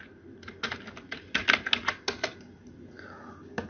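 Typing on a computer keyboard: a quick run of keystrokes through the first two and a half seconds, then a couple more near the end as the command is entered.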